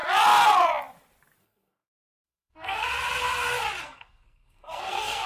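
Elephant trumpeting: three blasts, a short loud one at the start, a longer one about three seconds in, and a shorter one near the end, each rising and falling in pitch.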